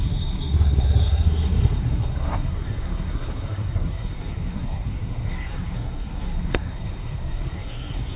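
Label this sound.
vehicle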